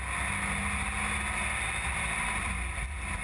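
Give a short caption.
Freshly rebuilt 3.4-litre V6 of a 1994 Chevrolet Camaro running steadily as the car drives along, heard from the front of the hood.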